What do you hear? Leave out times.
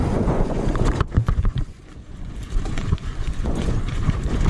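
Wind buffeting the microphone of a camera riding along on a mountain bike, with the bike's rattles and knocks over rough, sandy ground.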